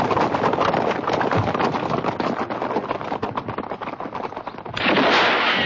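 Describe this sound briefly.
Horse and covered wagon at a gallop: a dense, rapid clatter of hoofbeats and sharp cracks.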